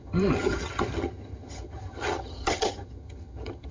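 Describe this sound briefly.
Irregular sharp plastic clicks and knocks from the Dell 1650 projector's black plastic housing as cover panels are pressed and snapped back into place by hand.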